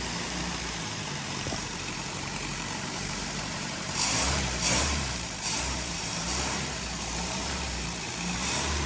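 Land Rover Series IIA's 2.25-litre four-cylinder petrol engine idling, freshly restored, with oil pressure up at about 40 psi. It swells briefly in loudness as it is revved a little around the middle and again near the end.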